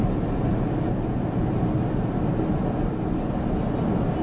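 Steady road and engine noise inside a moving vehicle's cabin, driving along a highway.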